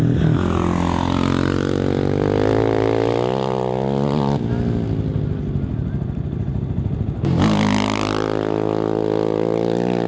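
Off-road race quads and a dirt bike passing at full throttle on a dirt track, engines revving with a rising pitch as they accelerate. The sound breaks off abruptly between passes, twice.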